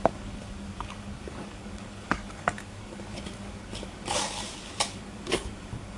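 A string of light knocks and clicks as a large tray, a round wooden board and a glazed ceramic pot of succulents are set down and shifted on a wooden table, the sharpest knock just after the start, with a short scrape about four seconds in. A low steady hum runs underneath.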